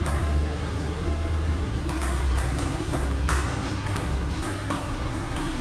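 Table tennis rally: the ball clicks off the rackets and the table in a quick back-and-forth, with a couple of hits early and a fast string of hits from about two seconds in. A steady low hum runs underneath.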